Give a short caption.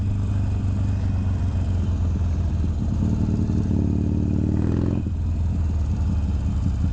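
Motorcycle engine idling.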